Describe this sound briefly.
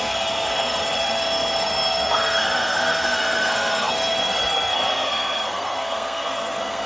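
Hoover WindTunnel Air Steerable (UH72400) bagless upright vacuum running steadily, a motor whine with a higher tone that comes and goes a few times.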